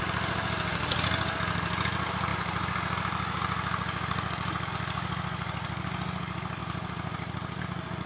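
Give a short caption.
A 25-hp Briggs & Stratton engine on a single-axle hydraulic-drive tractor runs steadily while the tractor pulls two trailers. The engine slowly fades as the rig moves away.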